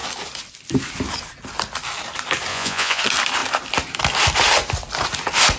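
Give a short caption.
Rifle magazines being pushed into a nylon chest-rig chassis by hand: fabric rustling and scraping.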